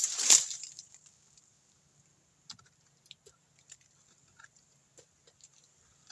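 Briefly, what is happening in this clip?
Teeth gnawing at a hard tree trunk's bark.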